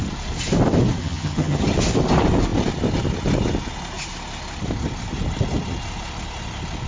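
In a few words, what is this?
truck engine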